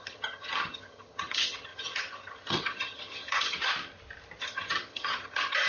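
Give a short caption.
Plastic housing, wiring and internal parts of a disassembled hand blender being handled: irregular clicks, rattles and clatter of light plastic pieces.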